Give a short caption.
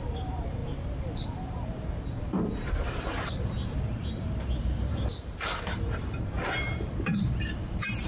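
Stone on stone.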